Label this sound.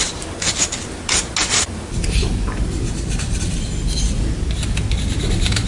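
rotary tool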